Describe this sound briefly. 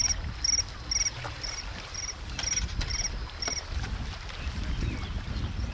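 Wind buffeting the microphone with a heavy, uneven low rumble.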